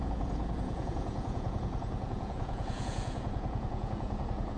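Yamaha R15 V3's single-cylinder engine idling steadily while the bike stands still, with a brief hiss about three seconds in.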